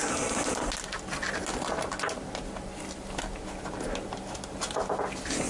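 Small plastic parts bag torn open and crinkled, with tiny metal screws and a standoff tipped out, clicking and tapping onto the table. A short sharp crinkle at the very start, then scattered light clicks.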